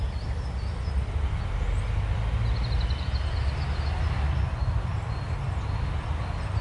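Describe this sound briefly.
Woodland ambience: a low rumble of wind on the microphone, with small birds giving thin, high chirps in quick repeated runs.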